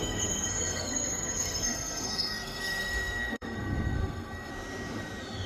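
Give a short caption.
Glasgow Subway trains running through the station: a steady rumble of wheels on rail.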